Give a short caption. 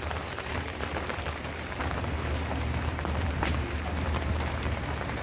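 Steady rain falling, a continuous hiss of drops with a low rumble underneath. A few sharp drip ticks stand out.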